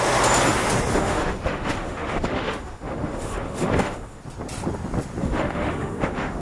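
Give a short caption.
Strong gusting wind buffeting the microphone.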